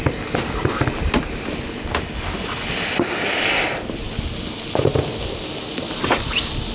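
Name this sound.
firework fountain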